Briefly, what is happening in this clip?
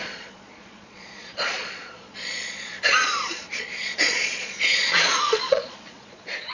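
Repeated breathy puffs of someone blowing out the candles on a birthday cake, with a few short laughs mixed in.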